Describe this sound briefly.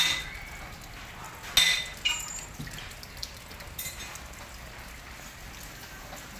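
A few sharp, ringing clinks of hard objects.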